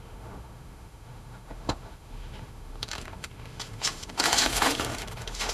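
Workshop handling noises: a few light clicks, then a burst of cloth rustling as a rag is rubbed over the bicycle crank parts about four and a half seconds in.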